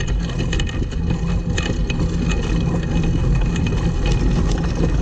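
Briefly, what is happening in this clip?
Pedal go-kart rolling over a bumpy grass lawn: a steady rumble and rattle of the wheels and frame carried straight into a kart-mounted camera, with frequent small knocks.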